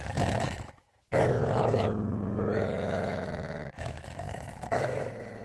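Dog growling, a low, continuous warning growl in several long stretches with a short pause about half a second in.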